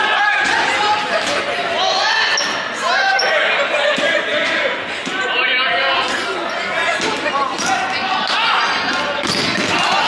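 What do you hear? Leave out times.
Dodgeball game in a gym: players' voices calling out over the reverberant hall.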